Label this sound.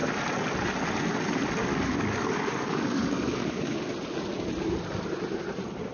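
pipe outflow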